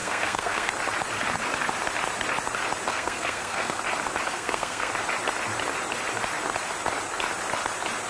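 Sustained applause from a roomful of people, many hands clapping steadily.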